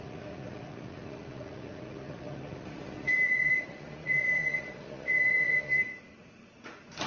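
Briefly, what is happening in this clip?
Samsung microwave oven running with its steady magnetron hum, the sign that it is heating again after its control board's power supply was repaired.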